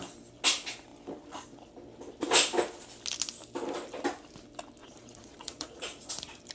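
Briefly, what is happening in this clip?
Close-up chewing and biting of crispy fried chicken-wing naem (Thai fermented meat): wet mouth sounds with sharp crunches at irregular intervals.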